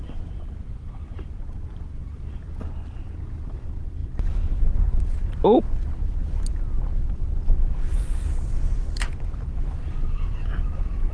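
Wind buffeting an action-camera microphone on open water, a steady low rumble, with a brief hiss and a single sharp click in the second half.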